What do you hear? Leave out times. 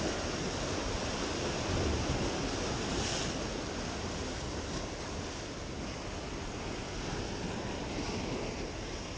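Surf washing and breaking against jetty rocks, with wind buffeting the microphone.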